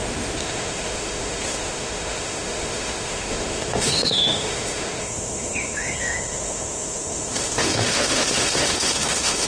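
Undergrowth rustling and crackling as feet push through dense forest brush, picking up from about eight seconds in. Before that it is quiet, apart from one sharp snap with a short falling high chirp about four seconds in.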